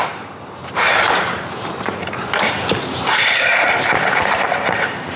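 Drop-and-lock vinyl planks being fitted together by hand: after a short pause, a plank scrapes and slides against the floor and the neighbouring plank, with many small clicks and knocks as its edge is worked into the joint.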